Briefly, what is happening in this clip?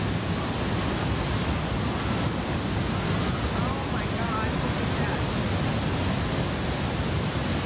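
Niagara Falls pouring onto the rocks below: a steady, unbroken rush of falling water heard close to the plunge.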